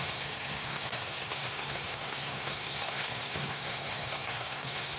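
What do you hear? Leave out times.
Sauce and oil sizzling steadily in a pan around a fried milkfish tail, with a couple of sharp pops.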